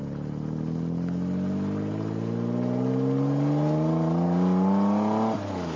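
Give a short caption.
Nissan Skyline GT-R R33's twin-turbo RB26DETT straight-six through an HKS Hi-Power exhaust, heard from outside the moving car.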